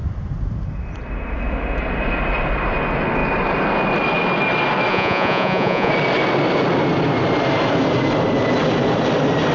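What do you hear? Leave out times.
Four-engine Boeing 747-400 freighter climbing out after takeoff.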